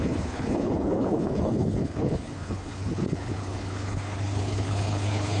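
Subaru Impreza WRX STI hatchback's turbocharged flat-four (boxer) engine idling steadily, heard at its quad-tip exhaust.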